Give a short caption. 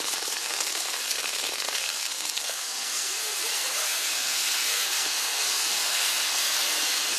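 Castillo fireworks tower burning, its spinning wheels and lances hissing and crackling in a dense spray of sparks.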